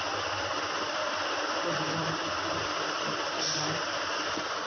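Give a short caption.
Steady rushing hiss of an electric fan's air blowing across a phone microphone, with a faint uneven low thrum and two brief clicks.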